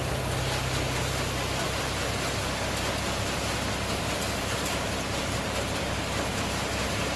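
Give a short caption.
Tractor-driven multicrop thresher of the tokri (basket) type running steadily under load as crop is fed in by hand: a dense, even noise from the threshing drum and blower over the tractor engine's steady drone.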